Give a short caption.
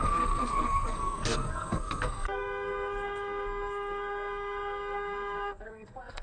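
Car horn held in two long blasts.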